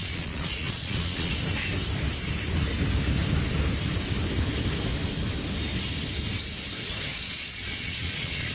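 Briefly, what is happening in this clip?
Covered grain hopper cars of a freight train rolling past close by: a steady, loud rush and rumble of steel wheels on rail, with faint high wheel squeals at times.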